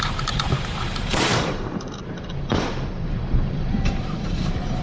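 Small consumer fireworks going off on the ground: two sharp bangs about a second and a half apart, the first much louder.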